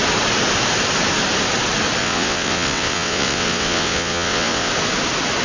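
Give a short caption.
Rushing water of a waterfall.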